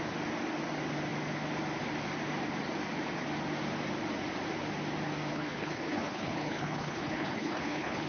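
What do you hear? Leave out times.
Steady machinery drone at a drilling rig.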